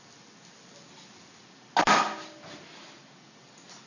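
Wooden multi-wire soap loaf cutter closing: one sharp wooden clack about halfway through as the hinged frame comes down onto its base, with a short ringing after it.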